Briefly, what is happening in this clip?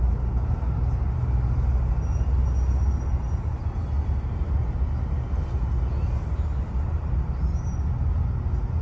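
Steady low rumble of a large vehicle running.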